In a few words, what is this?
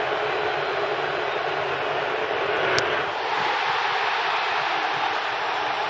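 crowd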